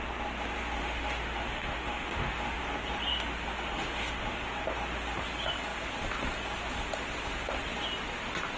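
Packaging being handled on a wooden desk: scattered taps, clicks and rustles of a cardboard parcel and a cellophane-wrapped earbuds box being set down, over a steady background hiss. Short high chirps come every couple of seconds, about five in all.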